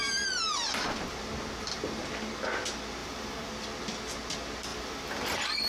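A door's hinges squeaking in a falling, wavering squeal as the door swings, ending about a second in, followed by a few light clicks and knocks.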